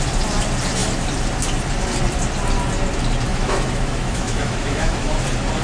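A piece of meat sizzling in hot oil in a small stainless steel frying pan, with a steady hiss and scattered small crackles and pops.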